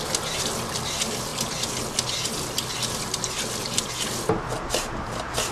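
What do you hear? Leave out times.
Liquid sounds over a steady background noise.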